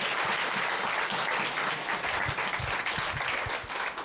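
Congregation applauding, many hands clapping at once, the clapping slowly dying down toward the end.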